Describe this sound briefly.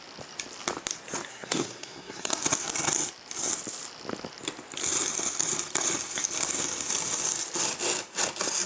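Utility knife slicing through packing tape and cardboard on a large box, with scraping, crackling tape and many sharp clicks as the cardboard is cut and handled.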